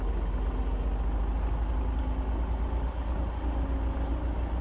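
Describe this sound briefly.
Heavy diesel earthmoving machinery running with a deep, steady engine rumble.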